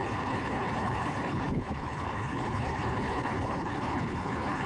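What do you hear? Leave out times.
Steady cabin noise inside a third-generation Acura TL, an even hum and hiss that holds unchanged throughout.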